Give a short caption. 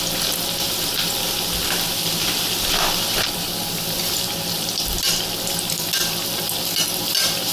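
Batter-coated potato fritters (batata vada) deep-frying in hot oil.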